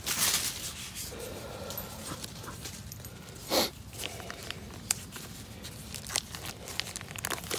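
Knife cutting into the plastic wrapping of a whole raw chicken, with faint bursts of plastic tearing and crinkling, about half a second in and again just before four seconds, and small clicks and rustles in between.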